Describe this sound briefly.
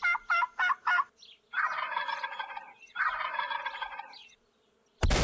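Wild turkey calls.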